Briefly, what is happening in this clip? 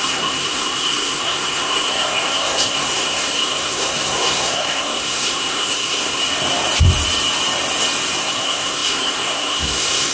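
Handheld shower sprayer running steadily, water spraying onto wet dogs in a bathtub, with a steady high whistle through the water noise.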